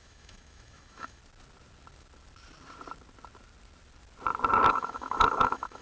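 Handling noise from a paintball gun with a camera mounted on it: a single click a little over a second in, then about two seconds of rustling, scraping and knocking from about four and a half seconds in as the gun is moved and tipped down.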